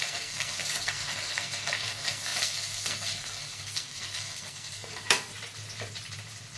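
Oil sizzling in a kadai as curry leaves fry, with chopped onions and green chillies tipped into the pan; the sizzle grows gradually quieter. A single sharp click about four and a half seconds in is the loudest moment.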